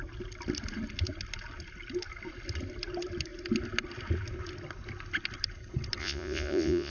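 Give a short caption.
Underwater sound picked up through an action camera's waterproof housing while snorkelling: a muffled, steady low rumble of moving water with many scattered small clicks and crackles.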